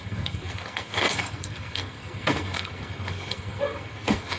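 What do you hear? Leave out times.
A machete chopping a banana trunk into pieces on a board.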